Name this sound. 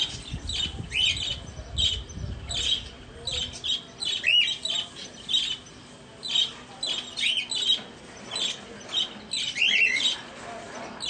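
angle grinder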